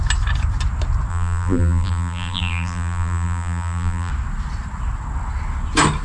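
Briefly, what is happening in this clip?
Scattered small metal clicks and knocks from hands working the lid and element out of a Ford 8N tractor's canister oil filter housing.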